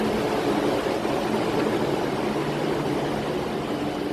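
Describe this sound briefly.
Steady machinery noise of a cruise ship's engine room, from the large diesel engines running.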